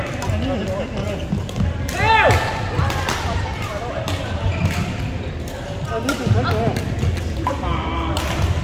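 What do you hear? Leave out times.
Badminton rackets striking a shuttlecock in a large, echoing hall: sharp pops at irregular intervals during rallies, some from neighbouring courts.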